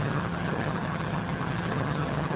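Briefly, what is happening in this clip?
Ride-on miniature railway freight train rolling past close by on the adjacent track: a steady rumble of wheels and running gear on the rails.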